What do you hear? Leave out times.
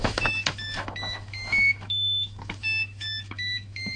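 FlashForge Adventurer 3 3D printer's buzzer beeping a repeating tune of quick high notes at several pitches, the alert that its firmware upgrade has completed. A faint steady low hum runs underneath.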